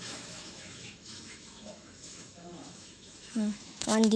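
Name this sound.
voice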